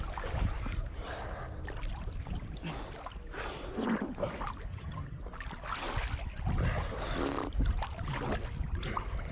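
Muddy river water sloshing and swishing around people wading chest-deep while hauling a seine net, with a low, uneven rumble of water moving against the camera's microphone.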